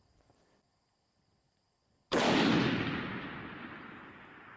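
A single shot from a Thompson/Center Venture rifle in .300 Win Mag with a clamp-on muzzle brake, fired a little over two seconds in. A sharp crack is followed by a long echo that dies away slowly over the next few seconds.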